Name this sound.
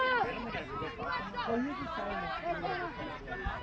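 crowd voices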